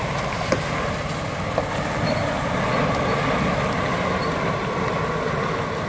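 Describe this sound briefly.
Semi-truck's diesel engine pulling a loaded flatbed trailer, growing steadily louder as the truck approaches and drives past at low speed.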